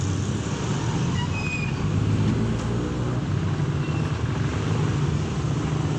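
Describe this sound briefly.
Steady street traffic: motorcycles and cars passing close by with a continuous mix of engine noise and tyre rumble.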